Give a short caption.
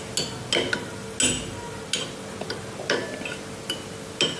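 Metal spoon clinking against the inside of a ceramic mug while stirring margarine melting in a water bath.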